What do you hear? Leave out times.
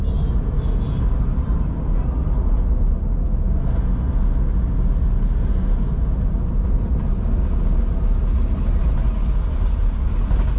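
Steady road noise inside a moving car's cabin: a low engine and drivetrain rumble with tyres hissing on wet pavement.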